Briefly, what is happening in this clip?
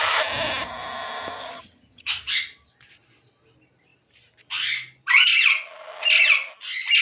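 Alexandrine parakeets in a nest box giving harsh, raspy squawks.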